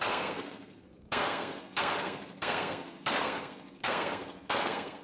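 Semi-automatic pistol fired in a string of eight shots, mostly about two-thirds of a second apart, with a longer pause after the second shot. Each shot is followed by a long echoing decay off the range walls.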